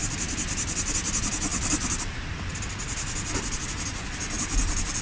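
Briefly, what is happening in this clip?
Felt-tip marker scribbling back and forth on paper as a shape is coloured in, a faint rapid scratching that stops briefly several times when the pen is lifted.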